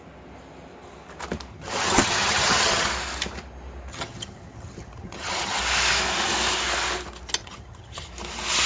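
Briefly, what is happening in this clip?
Hot Wheels blister packs on cardboard backing cards being handled: the plastic and card rustle and crinkle.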